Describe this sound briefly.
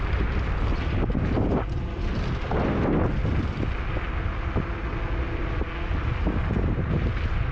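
Wind buffeting the microphone over steady road rumble while riding an electric scooter, with occasional short thumps.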